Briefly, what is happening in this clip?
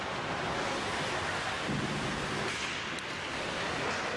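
Ice hockey rink ambience during play: a steady noise of skating and the arena, with a few short sharp clicks.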